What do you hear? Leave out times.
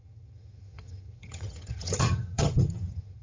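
Chewing of Hot Tamales candies with crinkling and handling noise.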